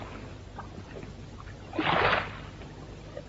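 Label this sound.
sea waves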